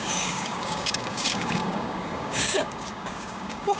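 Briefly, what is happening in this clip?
A tortilla wrap and its brown paper takeaway bag being handled and rustled, with a few soft clicks and small vocal sounds over a steady low car-cabin hum.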